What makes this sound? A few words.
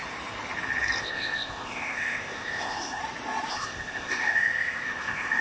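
animal calls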